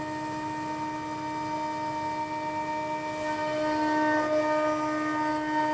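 CNC router spindle running with a steady hum of several even tones as its bit cuts profiles in extruded acrylic sheet; the cutting grows a little louder about three and a half seconds in.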